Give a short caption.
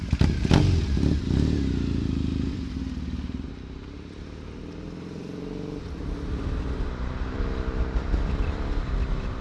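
Triumph Bonneville T100's parallel-twin engine running and revving, its pitch rising and falling as the bike accelerates and eases off.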